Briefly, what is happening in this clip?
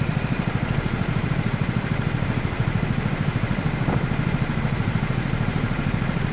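Racing kart engine running steadily at speed, heard faintly from the driver's seat, an even fast-pulsing drone.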